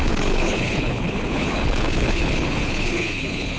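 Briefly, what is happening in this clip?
FPV quadcopter's motors and propellers buzzing at a steady low-throttle hover, the pitch wavering with small throttle corrections.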